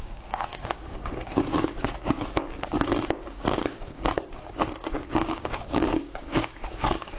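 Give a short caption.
Close-miked crunching and chewing of shaved ice and hard icy chunks in the mouth.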